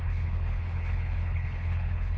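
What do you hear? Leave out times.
Narrowboat's diesel engine running steadily while cruising, a low, even hum with no change in pitch.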